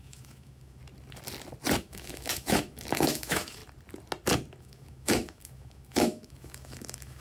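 Thick green slime pressed and squeezed by hand, giving a run of sharp pops and crackles, about eight of them, from about one and a half seconds in.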